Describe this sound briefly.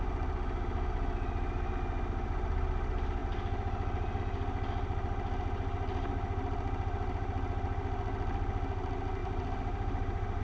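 Motorcycle engine idling steadily while stopped.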